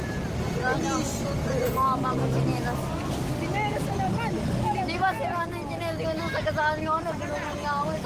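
Several people talking over road traffic, with a vehicle engine running steadily close by.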